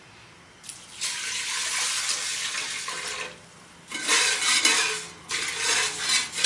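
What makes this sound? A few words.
cooking pot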